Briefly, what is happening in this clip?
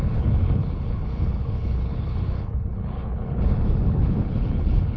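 Motorbike riding along a road: the engine runs steadily under wind rushing over the microphone.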